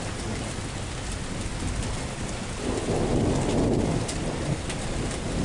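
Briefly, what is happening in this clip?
Steady rain falling.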